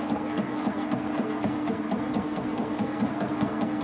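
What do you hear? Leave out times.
HP 7550A pen plotter drawing in demo mode: its pen-drive motors run with a steady hum over a rapid, even stream of ticks as the pen moves over the paper.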